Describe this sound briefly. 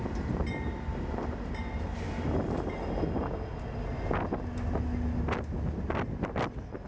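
Diesel freight train passing close by.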